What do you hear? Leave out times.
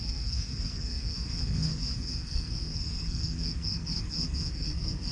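Crickets trilling in a steady, high, evenly pulsing night chorus over a low rumble.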